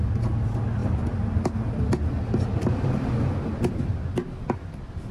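About seven sharp knocks, irregularly spaced, starting about one and a half seconds in, over a steady low rumble.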